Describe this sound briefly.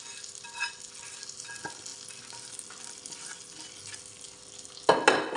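Hot tadka oil with cumin seeds and curry leaves crackling and sizzling as it is poured and scraped from a nonstick pan onto yogurt with a spatula.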